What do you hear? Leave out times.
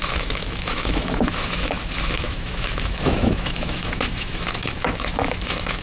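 Dried hearts of Chalkness gym chalk, made from only chalk and water, being crushed and crumbled.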